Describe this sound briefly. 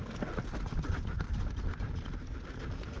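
Mountain bike ridden fast down a rough trail: tyres on dirt and rock, with the chain and bike rattling over the bumps in a steady run of clicks and knocks, and wind rushing on the microphone.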